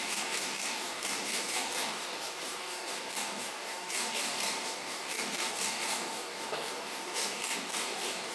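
Hand pump spray bottle being squirted again and again at a car's side window glass: quick hissing sprays, about four a second, in several runs with short pauses between them.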